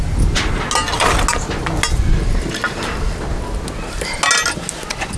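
Scattered clinks and knocks of a flat metal spatula on an iron griddle and of a steel plate, as a cooked jowar roti is lifted off and set down, with one louder clatter about four seconds in.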